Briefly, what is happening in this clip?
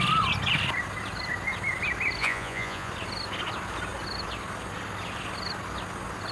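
Outdoor garden ambience: scattered short bird chirps over a faint, steady low rumble.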